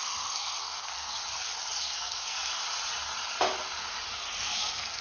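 Maida batter sizzling steadily as it hits hot ghee in a non-stick frying pan and is spread with a steel ladle. One sharp click about three seconds in.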